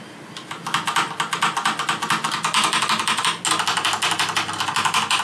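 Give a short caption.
Typing on a Thermaltake X1 RGB mechanical keyboard with Cherry MX Speed Silver switches: fast runs of key clacks broken by short pauses.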